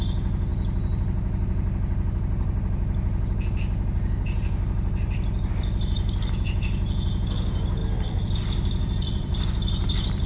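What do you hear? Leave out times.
A steady low drone with a fast, even pulse, like an engine running without change.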